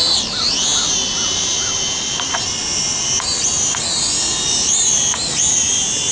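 Small quadcopter drone (ATTOP X-Pack 18) hovering: a high, buzzing whine of its motors and propellers that wavers up and down in pitch as the motors speed up and slow down to hold it against the breeze. A few faint ticks come through.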